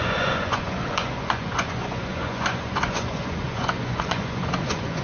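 Light, irregular clicks and taps of small parts being handled: fingers and a thin rod working at a plastic ball link on a servo push rod.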